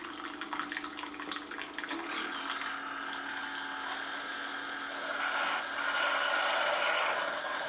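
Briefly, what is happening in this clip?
Keurig K Express single-serve coffeemaker brewing: its water pump hums steadily as coffee streams into the cup.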